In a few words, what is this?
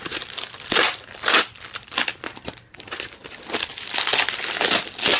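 packing wrap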